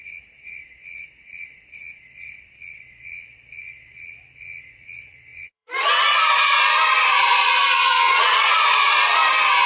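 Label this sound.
cricket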